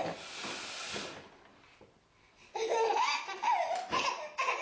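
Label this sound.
baby laugh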